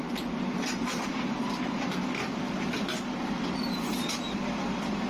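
Wheel loader's diesel engine running hard under load as its bucket pushes a tipped-over dump truck back upright, with scattered short knocks and clanks of metal.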